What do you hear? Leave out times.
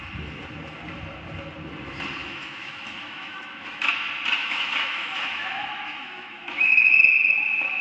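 Live ice hockey play in an indoor rink.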